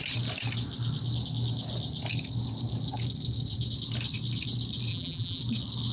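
Steady high trilling of night insects, with scattered clicks and rustles as a wriggling channel catfish is handled on a hanging fish scale; the sharpest click comes right at the start.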